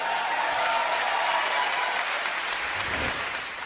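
Audience applauding after a punchline, dying down near the end.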